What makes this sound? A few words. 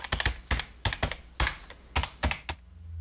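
sound effect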